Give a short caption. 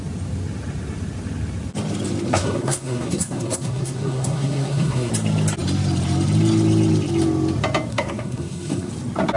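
Metal carburetor parts clicking a few times as they are handled and taken apart over a steady low background.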